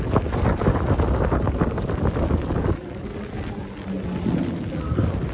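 Rain falling on an umbrella held over the microphone, many small drop hits, with wind rumbling on the microphone. The rumble drops away suddenly about halfway through, leaving the rain quieter.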